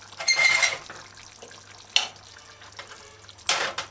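A metal spoon stirring and scooping thick stew gravy in a stainless steel saucepan, giving three short bursts of wet sloshing and spoon-on-pot scraping and clinking. The bursts come about half a second in, just after two seconds as a sharp click, and near the end.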